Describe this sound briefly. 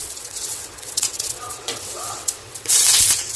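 Banana-leaf parcel sizzling faintly on a hot iron tawa.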